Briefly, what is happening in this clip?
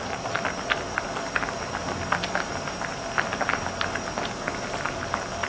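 Pot of tteokbokki broth at a rolling boil, bubbling steadily.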